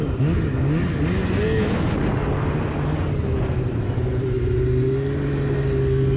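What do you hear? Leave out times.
A 2016 Polaris RMK 800's two-stroke twin engine, fitted with a Bikeman aftermarket exhaust can, running under part throttle as the snowmobile is ridden.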